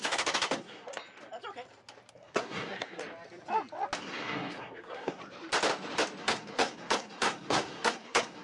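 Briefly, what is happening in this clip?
Full-auto gunfire from a Thompson submachine gun.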